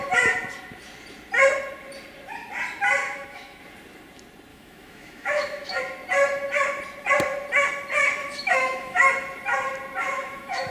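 Hunting dog baying on the chase in a series of drawn-out, pitched barks. After a few barks it pauses for about two seconds, then bays steadily at about two barks a second.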